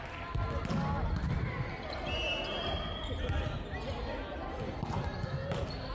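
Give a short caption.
Indoor volleyball play in a large hall: players' voices calling out and chatting, with the ball being struck and bouncing on the hardwood floor.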